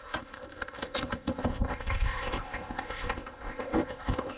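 Cardboard box being opened by hand: irregular crackles, clicks and rustling of the cardboard flaps, with a longer scraping rub about two seconds in.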